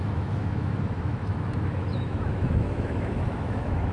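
Wind buffeting the microphone, a steady low rumble, with a brief high chirp about two seconds in.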